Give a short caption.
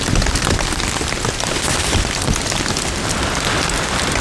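Wood campfire crackling and popping, over a steady patter of rain.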